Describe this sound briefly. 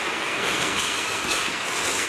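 Metal wire shopping cart rolling across a concrete floor, its wheels and basket rattling steadily.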